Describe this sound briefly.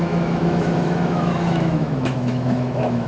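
Inside a 1991 Orion I transit bus under way: the Detroit Diesel 6V92 two-stroke V6 diesel drones steadily.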